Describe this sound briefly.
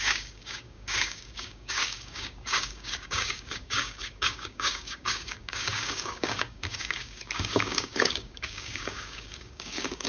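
Hands pressing, stretching and kneading slime.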